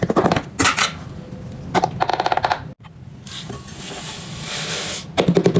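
Rapid bursts of plastic clicking and rattling from handling an OxiClean tub, a few seconds apart. In the middle comes a soft hiss of stain-remover powder pouring into a glass jar, and another quick burst of clicks comes near the end.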